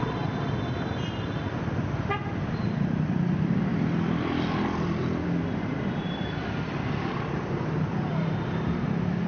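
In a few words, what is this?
traffic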